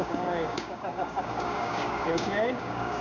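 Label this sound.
Tesla coil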